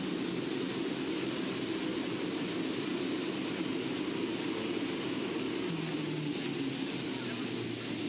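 Steady drone of a C-130T Hercules's four Allison T56 turboprop engines, heard inside the cargo hold with the rear ramp open.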